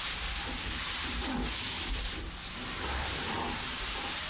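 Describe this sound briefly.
Charcoal rubbing and scratching across paper in several long strokes, over a low rumble.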